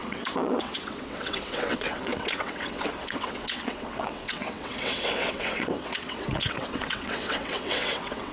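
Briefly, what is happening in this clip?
Close-miked eating of mutton curry by hand: chewing with many short wet clicks and lip smacks, and fingers being sucked clean of gravy.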